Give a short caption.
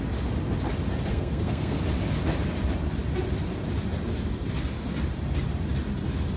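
Freight cars of a mixed freight train rolling steadily past: a continuous rumble with wheels clacking over the rail joints and a few brief high wheel squeals.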